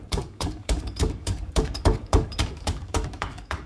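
Carving axe chopping at a green black walnut branch braced on a wooden chopping block: quick repeated chops, about four a second, each with a dull thud from the block, hewing off bark and wood.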